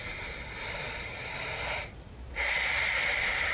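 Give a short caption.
A man breathing faintly near the microphone: a soft breath, a short gap.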